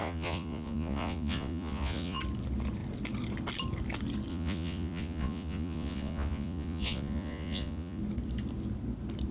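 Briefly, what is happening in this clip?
Close-miked eating of chicken noodles.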